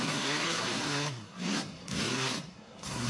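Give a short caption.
Mega truck engine revving hard in repeated bursts, its pitch climbing and dropping over and over, with many sudden cut-offs as the throttle snaps shut.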